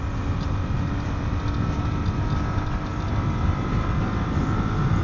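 Jawa 42 FJ motorcycle's single-cylinder engine running steadily as the bike cruises at highway speed.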